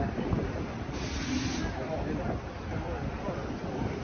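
Street ambience: faint voices of passers-by over a low rumble of traffic, with a short hiss lasting under a second about a second in.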